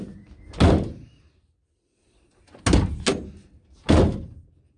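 Mk7 Ford Transit van's rear door being shut and latched several times, each a solid slam with a latch clunk: a loud one about a second in, a quick double clunk near three seconds, and another loud slam just after four seconds. The newly fitted handle and cable lock let it shut solidly.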